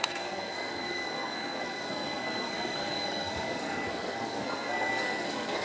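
Electric street tram passing close by at low speed: the rumble of its wheels on the street-embedded rails with a steady high whine over it. A sharp click about a quarter of half a second in.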